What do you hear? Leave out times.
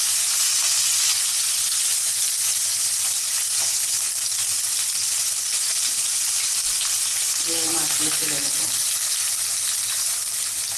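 Tilapia pieces frying in hot mustard oil in a pan, a steady sizzle, while the fish is gently stirred.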